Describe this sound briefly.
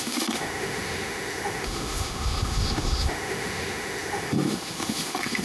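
Small kitchen knife slicing tomatoes on a wooden cutting board.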